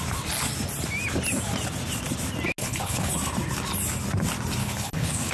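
Fresh banana leaves rustling and being stacked on a wooden board as they are shaped into rounds, with light repeated taps and one louder knock on the board about four seconds in.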